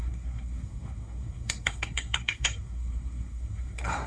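A quick run of about seven light, sharp clicks over roughly a second, a little under two seconds in, over a low, steady room hum.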